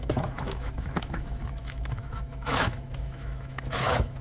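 Pocket-knife blade slicing through corrugated cardboard, two long ripping cuts about a second and a half apart, the second near the end, with lighter rustling and clicks of the cardboard being handled before them.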